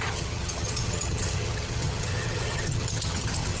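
Typing on a computer keyboard: a scattering of light, irregular keystrokes.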